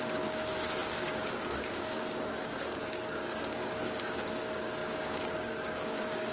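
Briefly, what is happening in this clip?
Vacuum cleaner running steadily with its brushroll turning on a rug: a held motor tone over a constant airy hiss, the tone dropping out briefly a few times.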